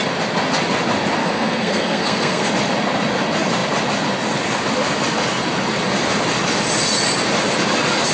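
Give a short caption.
Freight cars of a CSX mixed freight train passing at speed, a steady noise of steel wheels on the rails.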